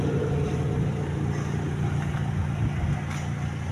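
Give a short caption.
Steady low hum of a motor vehicle engine running.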